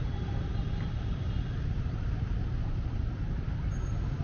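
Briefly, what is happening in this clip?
Busy city street traffic: a steady rumble of cars and other vehicles passing.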